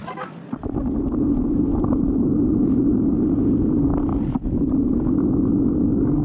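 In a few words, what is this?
wind noise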